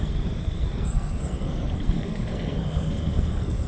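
Frogs calling in chorus: faint, rapid pulsed trills repeating over a steady low rumble.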